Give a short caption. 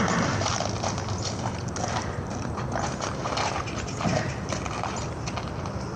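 Thoroughbred horse's hooves clopping and shuffling on gravel at the mouth of a horse trailer.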